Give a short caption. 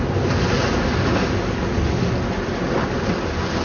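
Wind buffeting the microphone and sea water washing past a sportfishing boat's hull in rising and falling swells, over the low, steady rumble of the boat's engine.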